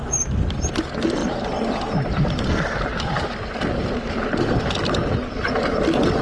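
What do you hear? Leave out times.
Fat-tyre electric mountain bike being ridden over a woodland trail: tyres rumbling, with frequent knocks and rattles over bumps.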